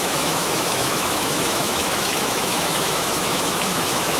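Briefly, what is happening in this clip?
Steady recorded rain, an even unbroken hiss with no distinct drops or thunder, used as the masking layer of a subliminal affirmation track.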